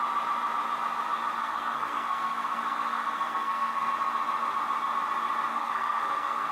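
Onboard sound of a Broadway Limited Paragon 2 model EMD SW7 switcher: a simulated diesel engine running steadily, heard as a thin drone with little bass.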